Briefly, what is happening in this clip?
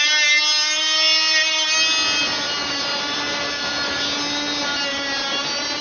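Ryobi ONE+ HP brushless cordless cut-off tool with a small cut-off wheel, its motor whining at speed as it grinds through the thin sheet-steel skin of a steel door.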